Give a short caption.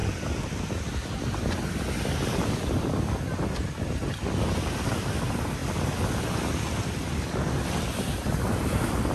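Sea waves washing onto the beach in a steady rush, with wind rumbling on the microphone.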